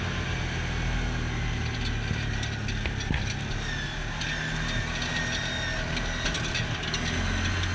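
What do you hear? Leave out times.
Yamaha Rhino side-by-side's single-cylinder engine running steadily while driving, its note shifting a few times with the throttle.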